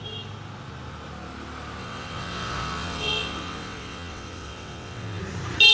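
Steady traffic din from the street, with a couple of short ringing tones. Near the end comes a sharp, loud metallic clink as metal pipe fittings in a bin are handled.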